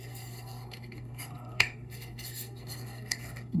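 Plastic model-kit parts handled and rubbed together as a small plastic fin is pushed into its holes in the rocket's thrust structure, with one sharp click about two seconds in and a fainter click shortly before the end, over a steady low hum.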